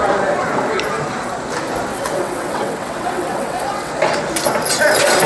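Draft horses' hooves knocking on a dirt track and harness gear clinking as a team is hitched to a weighted sled and pulls, with people's voices near the end. The sound drops out for an instant just after the start.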